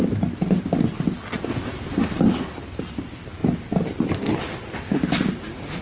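Puppies scrabbling about on bare wooden floorboards: faint, irregular taps and clicks of their paws and claws, a little louder about two and a half seconds in.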